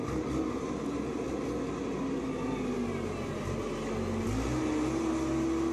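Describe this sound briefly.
Merlo telehandler's diesel engine working as the machine drives over a grass silage clamp.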